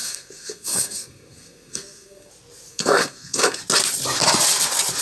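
A pen scratching on paper in short scribbling strokes, with some rustling of the sheet. There are a few strokes about a second in, a short pause, then a quicker run of strokes for the last couple of seconds.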